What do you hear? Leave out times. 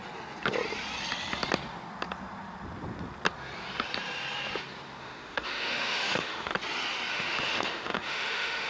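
Radio-controlled car's 15-turn 540 brushed electric motor whining as it repeatedly speeds up and slows down, the pitch rising and falling, with sharp clicks and knocks scattered throughout.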